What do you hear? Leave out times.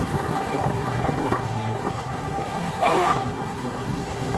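Steady engine and road noise from traffic following buses on a highway.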